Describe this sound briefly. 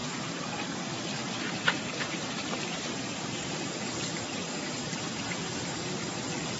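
Lawn sprinklers spraying water: a faint, steady hiss.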